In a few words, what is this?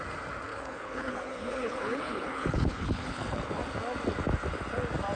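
wind noise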